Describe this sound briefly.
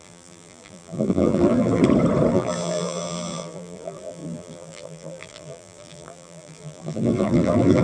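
Scuba diver's regulator breathing underwater.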